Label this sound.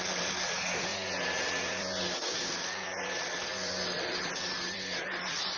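brush cutter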